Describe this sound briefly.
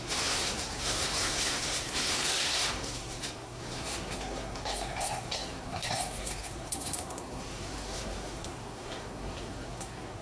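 Handling noises from someone working around the laser cart.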